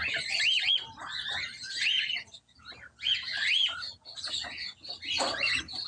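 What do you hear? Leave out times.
Cockatiels calling over and over: loud, shrill squawks that rise and fall in pitch, following one another with hardly a break.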